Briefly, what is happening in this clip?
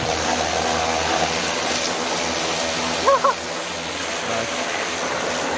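Pressure washer running, its jet hissing steadily as it sprays a car's engine bay, with a low motor hum beneath.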